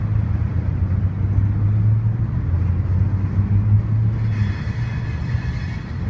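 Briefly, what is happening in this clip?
Freight cars rolling past.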